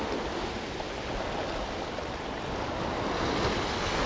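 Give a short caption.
Ocean surf washing against a rocky shoreline: a steady rushing wash.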